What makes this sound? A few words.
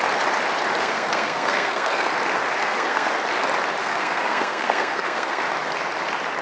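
applause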